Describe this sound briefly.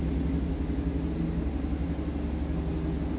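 Vintage Mercedes-Benz estate car's engine idling with a steady, low, even hum.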